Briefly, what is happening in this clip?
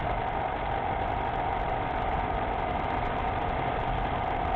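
Motorcycle engine running at a steady cruise while riding, a loud, even drone with no change in pitch, picked up by a camera mounted on the bike.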